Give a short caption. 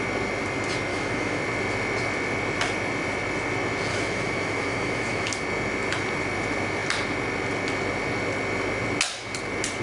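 LCD freezer separator machine running with a steady hum and a high whine from its cooling unit. Scattered light clicks and taps come from the frozen screen glass being handled and pried in the chamber.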